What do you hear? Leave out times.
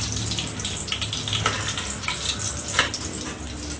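Hot cooking oil in a metal wok sizzling and crackling steadily with scattered sharp pops, as fried chilies are lifted out of it.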